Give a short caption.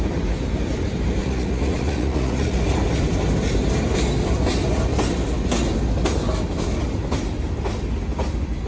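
Freight cars rolling slowly past at close range: a steady low rumble of the train.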